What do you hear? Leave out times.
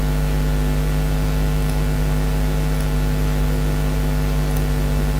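Steady low mains hum picked up by the recording microphone, with a few faint computer-mouse clicks.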